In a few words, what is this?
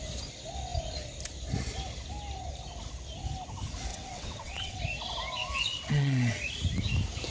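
bird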